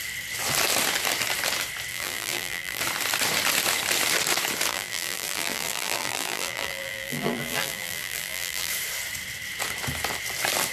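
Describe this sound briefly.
Crinkling of a plastic snack bag handled by gloved hands, cut open with scissors and emptied, the crisp snack pieces rattling out onto a glass plate. A faint steady high-pitched whine sits underneath.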